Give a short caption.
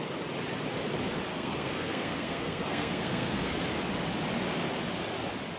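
Ocean waves breaking and washing in foam over rocks and sand.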